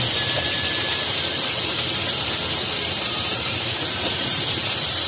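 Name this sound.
frying food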